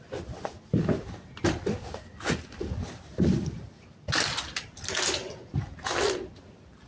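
Footsteps crunching over grit and wood chips on a concrete floor, a step about every half second, with louder scraping crunches about halfway through.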